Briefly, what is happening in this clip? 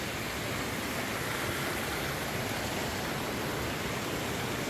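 Shallow river rushing over rocks and small cascades.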